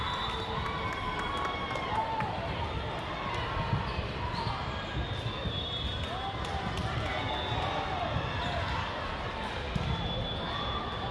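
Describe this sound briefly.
Volleyball gym din: many voices echoing in a large hall.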